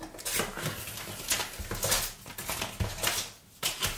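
Cardboard and paper packaging rustling and scraping as it is handled: a string of short, irregular crinkles, with a brief lull near the end.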